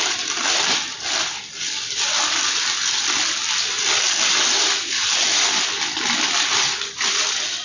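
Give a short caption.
Clear plastic bag crinkling and rustling in irregular bursts as it is pulled off a ceiling fan motor.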